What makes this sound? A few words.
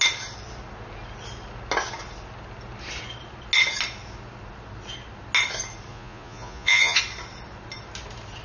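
spoon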